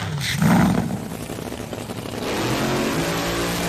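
Drag-racing engine running, with a short swell under a second in, then settling to a steady drone.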